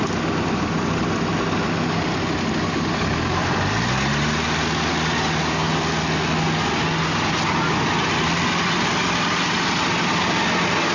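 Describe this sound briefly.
Engines of rice-harvest machinery, a Kubota combine harvester and a small tracked rice-sack transporter, running steadily.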